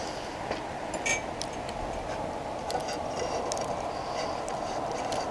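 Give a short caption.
Light handling sounds: a few soft clicks and a brief scraping as electrical wire is pulled through the metal gooseneck arm of a pole light, over a steady background hum.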